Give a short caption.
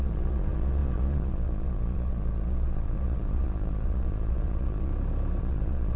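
Four-wheel drive's engine running at low speed, a steady low drone as it crawls over a rough grassy dirt track.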